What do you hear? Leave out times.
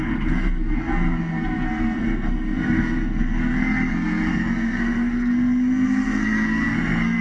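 Historic Mini Cooper race car heard from inside its stripped cabin: its Swiftune-built BMC A-series four-cylinder engine revving hard at racing speed. The engine note climbs and drops again and again through gear changes and corners.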